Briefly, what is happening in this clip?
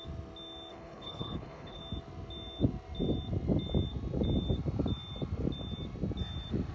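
Kobashi TX320 Cyber Harrow folding its wing.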